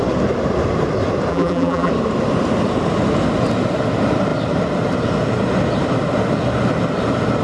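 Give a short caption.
Tatra KT4D articulated trams running past on street track: a steady running noise of wheels on rails and machinery.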